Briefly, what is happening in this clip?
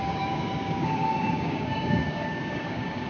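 Kutojaya Selatan passenger train running on the rails.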